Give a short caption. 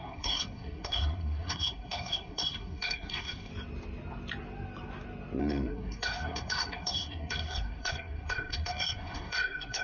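Metal spoon clinking and scraping against a white ceramic plate: many short, ringing clinks, irregular and close together, as the last of the rice and sauce is scooped up and the plate is scraped clean.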